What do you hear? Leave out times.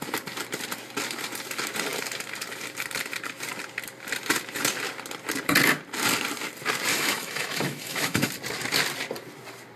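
Plastic packaging crinkling and tearing as a postal mailer and a clear plastic bag are opened by hand.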